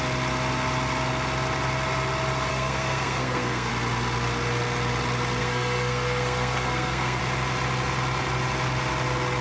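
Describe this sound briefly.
Heavy diesel earthmoving machinery running steadily at working load.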